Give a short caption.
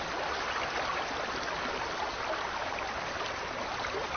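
Steady trickling of aquarium water, an even splashing hiss with fine crackles that does not change.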